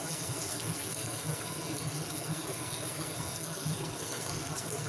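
Gulgule, small balls of jaggery and wheat-flour batter, deep-frying in hot oil in a kadhai, with a steady faint sizzle.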